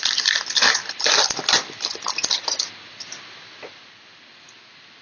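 Foil wrapper of a Panini baseball card pack being torn open and crinkled for about three seconds, followed by a few faint clicks as the cards are handled.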